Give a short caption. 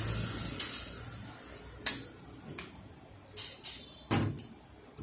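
Sharp metallic clicks and small knocks from a screwdriver and the sheet-metal frame of a Ricoh 5001/5002 fuser cleaning-web unit being handled, several clicks scattered through.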